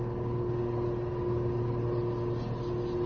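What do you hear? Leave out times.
Steady mechanical hum of a running electric motor.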